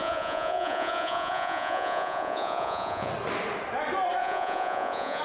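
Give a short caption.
Live basketball play in a large gym: the ball bouncing on the hardwood court over and over, with players and coaches calling out throughout.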